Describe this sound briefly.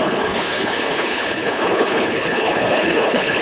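Hankyu 9000-series electric train running slowly past on the adjacent track, its wheels clacking over the rail joints with a steady electric hum.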